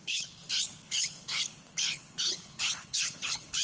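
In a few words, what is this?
monkey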